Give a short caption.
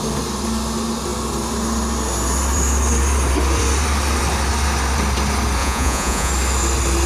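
Kobelco hydraulic excavator running as it digs and pushes soil: a steady low diesel drone that swells and eases with the load, with a faint wavering high whine.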